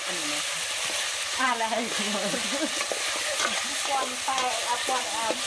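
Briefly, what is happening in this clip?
Food sizzling as it is stir-fried in a hot pan: a steady frying hiss.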